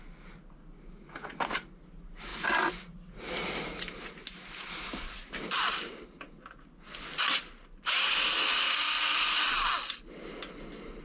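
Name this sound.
electric screwdriver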